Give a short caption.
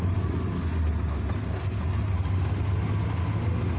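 Steady low engine rumble and road noise heard from inside a moving vehicle's cabin, in city traffic.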